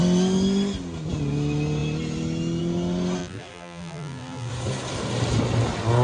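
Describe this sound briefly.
Rally cars accelerating hard along a wet road, engines climbing in pitch and dropping back at each gear change, several times over, with the hiss of rain and wet tyres underneath.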